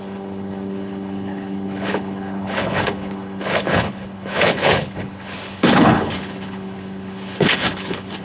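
Scattered knocks and rustles among stacked plastic and foam Halloween props in a cramped storage space, about seven short ones, the loudest a thump about two-thirds of the way through, over a steady low hum.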